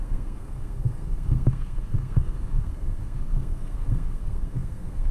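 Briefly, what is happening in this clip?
Bicycle rolling along a gravel dirt track, heard from a camera on the rider: a steady low rumble of tyres and wind, with irregular knocks and rattles as it goes over bumps.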